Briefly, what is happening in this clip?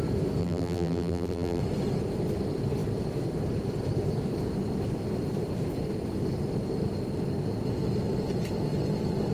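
Airbus A321 heard from inside the cabin on final approach: steady jet engine and airflow noise.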